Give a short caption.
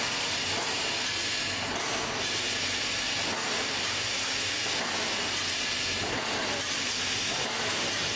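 Steady hiss and rumble of a CNC beam punching line running on the factory floor.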